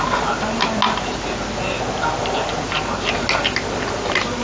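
A cat scraping dry kibble out of a plastic automatic-feeder bowl with its paw: scattered light clicks and taps of kibble and claws on the plastic, two about a second in and a few more in the second half.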